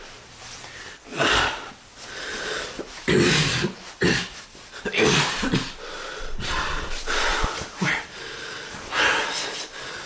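A man gasping and wheezing in a string of sharp, ragged breaths, acting out a heart-attack panic.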